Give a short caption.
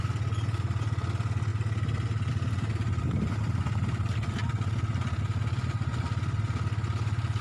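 Motorcycle engine running steadily at low speed as the bike is ridden slowly, a low, evenly pulsing throb.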